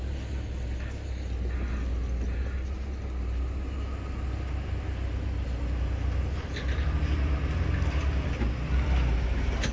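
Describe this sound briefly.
Diesel engines of heavy earthmoving machinery running steadily, with a few sharp knocks.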